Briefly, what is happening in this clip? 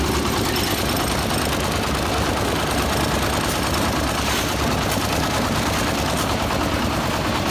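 Portable concrete mixer's engine running steadily with its drum turning, while it is loaded and tipped to pour concrete. A few sharp knocks stand out over the steady engine noise.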